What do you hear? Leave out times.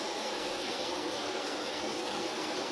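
NASCAR Xfinity Series stock cars racing past at full speed: a loud, continuous V8 roar from the pack, with several engine notes falling in pitch as cars go by.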